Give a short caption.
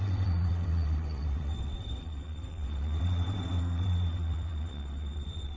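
Diesel engines of several pick-and-carry hydraulic cranes revving up and down repeatedly as they take the weight of a heavy machine on their booms.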